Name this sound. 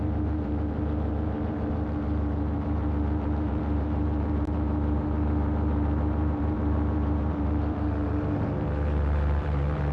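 paramotor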